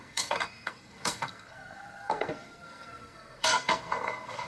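Metal clanks and clinks of a frying pan being handled and set down on a gas stove's pan support, a few irregular knocks with the loudest near the end. Chickens call faintly in the background.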